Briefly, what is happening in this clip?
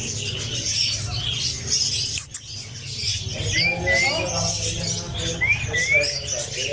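Many small birds chirping and twittering.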